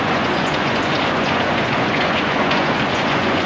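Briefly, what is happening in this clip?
Steady rain falling on the forest canopy: a dense, even hiss with scattered sharper drop ticks.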